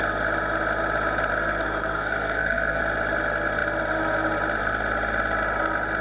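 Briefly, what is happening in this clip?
Kubota compact tractor's diesel engine running steadily as the tractor is driven slowly into position.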